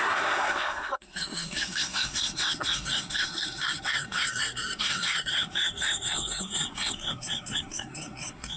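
A short burst of noise that cuts off after about a second, then a rapid series of high, bird-like chirps, about four a second, with a warbling whistle-like tone.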